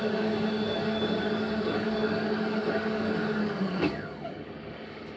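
Vertical milling machine's spindle motor running with a steady hum, then switched off about three and a half seconds in and winding down, its pitch falling as it slows.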